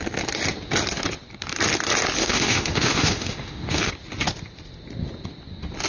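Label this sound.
plastic bag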